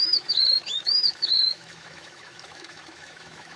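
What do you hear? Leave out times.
Steady trickling and splashing of a small stream.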